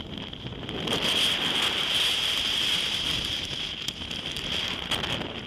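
Strong storm wind buffeting the microphone over rough, breaking sea: a loud rushing noise with a steady high whistle through it. It swells about a second in and eases near the end.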